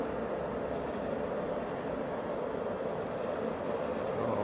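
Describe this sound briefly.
Small metal-melting furnace running with a steady, even rushing noise while it melts metal in its crucible.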